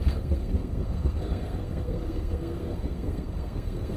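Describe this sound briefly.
Coal train's freight cars rolling past close by: a loud, steady rumble of steel wheels on the rails, with wheel clatter and a few sharp metallic clanks.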